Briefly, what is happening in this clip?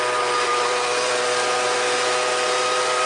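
Homemade turbocharger-based gas turbine ('turbo stove') running steadily: a whine of several steady tones over a hiss.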